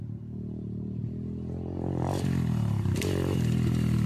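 Small off-road vehicle engine running steadily, growing louder from about two seconds in, with one sharp click a little after three seconds.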